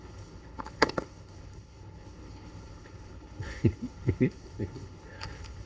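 Plastic polyhedral dice clicking and knocking in a felt-lined dice tray as a cat bats them with its paw: a couple of clicks about half a second in, then a run of knocks in the second half.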